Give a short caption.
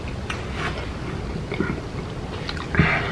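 Close-miked chewing of a mouthful of pizza crust: soft wet mouth sounds and faint clicks.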